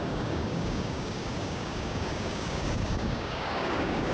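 Ocean surf breaking and washing over the rocks below, with wind buffeting the microphone; the wash swells louder about three seconds in.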